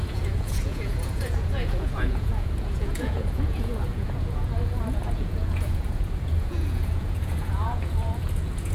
國立臺灣大學National Taiwan University, Taiwan - walking in the university
walking in the university, Bicycle sound, Footsteps
Da’an District, 舟山路272巷1號, 4 March, 17:27